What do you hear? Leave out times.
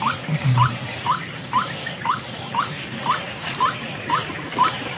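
White-breasted waterhen calling.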